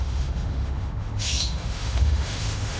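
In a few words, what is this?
fabric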